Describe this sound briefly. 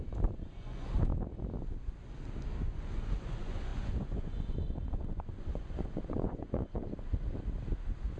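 City street traffic heard from inside a taxi.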